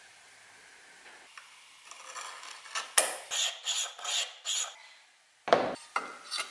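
Steel cleaver blank rubbed by hand with a small abrasive piece in quick back-and-forth scraping strokes, about five at two to three a second. A sharp knock comes a little before the end, then a few lighter scrapes.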